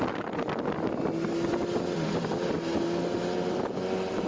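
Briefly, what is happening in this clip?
Motorcycle engine heard from the rider's seat, pulling away and rising and falling in pitch again and again as it accelerates and shifts gear, over steady wind rush.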